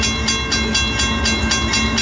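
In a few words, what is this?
freight train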